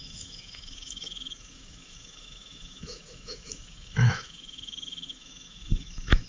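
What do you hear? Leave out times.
Bearded dragon chewing a small lizard.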